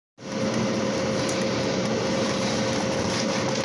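Steady whirring mechanical room noise with a constant low hum, like household appliances running, starting about half a second in, with a few faint clicks in the last second.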